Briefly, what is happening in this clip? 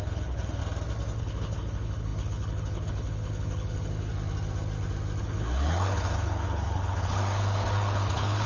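Snowmobile engine running on the move.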